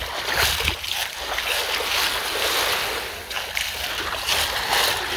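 Small waves lapping at a sandy shoreline, with wind rumbling on the microphone.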